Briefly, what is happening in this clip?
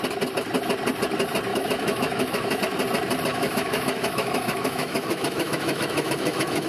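Vintage steam engines running: a steady, fast mechanical clatter.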